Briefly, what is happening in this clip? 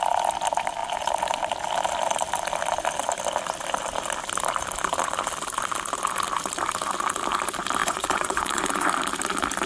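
Stovetop moka pot brewing coffee: a quiet trickle of coffee running from its spout.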